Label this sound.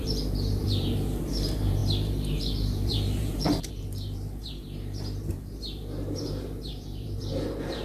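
bird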